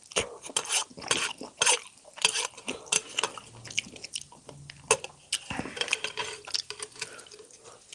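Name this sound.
eating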